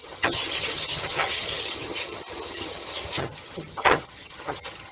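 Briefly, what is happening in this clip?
Water running steadily from a bathtub tap during a dog's bath, with scattered knocks against the tub as the dog is lathered by hand.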